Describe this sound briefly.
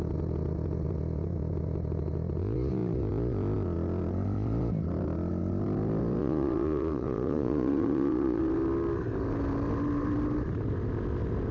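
Single-cylinder engine of a Honda Megapro bored up to 250 cc, running steadily.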